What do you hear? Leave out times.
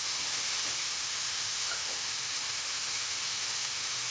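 Chuck steak searing in a hot cast-iron skillet, sizzling steadily as it browns and takes on grill marks.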